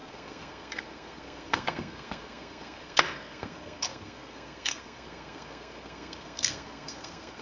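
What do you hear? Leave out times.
VSETT 10+ electric scooter rolling slowly over a hardwood floor: scattered sharp clicks and short squeaks over a steady low hiss, with no motor whine to be heard.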